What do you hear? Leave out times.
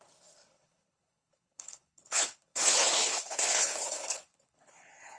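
Worn-out cloth pants being torn apart by hand.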